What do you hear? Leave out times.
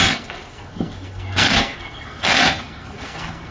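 Samsung refrigerator's door ice and water dispenser being worked.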